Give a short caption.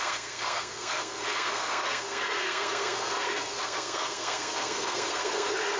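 Gravity-feed airbrush spraying hairspray as a chipping layer, its air hissing.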